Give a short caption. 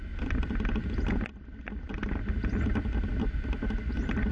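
Inside a car driving on wet streets: steady low engine and road rumble, with frequent sharp rattling clicks from loose parts or fittings in the cabin.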